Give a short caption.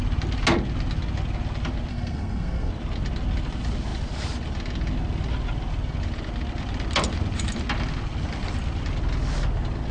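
Boat's outboard motor running steadily at low trolling speed.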